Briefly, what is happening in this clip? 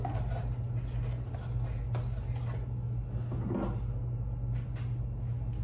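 Scattered clinks and knocks of candle jars, tins and bottles being handled and set into packing boxes.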